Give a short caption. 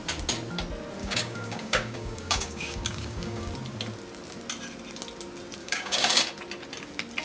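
Sea bream skin frying slowly in butter in a pan, a steady sizzle.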